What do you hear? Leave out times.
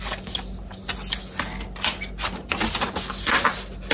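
Sheets of printed paper being handled on a desk: rustling, crinkling and many light taps and clicks as the pages are lifted, turned and smoothed flat, over a faint steady hum.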